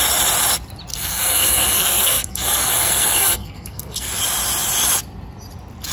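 CRC mass airflow sensor cleaner hissing from an aerosol can through its straw nozzle in about five bursts with short breaks between, sprayed onto a mass airflow sensor's sensing wires to clean them.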